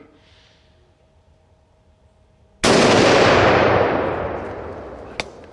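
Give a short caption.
A single hunting-rifle shot, sudden and loud.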